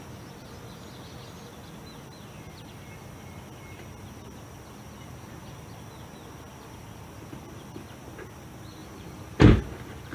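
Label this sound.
car door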